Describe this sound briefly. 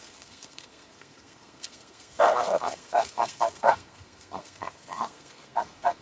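White domestic waterfowl calling in runs of short, rapid calls, several bursts of about three to eight calls each with pauses between.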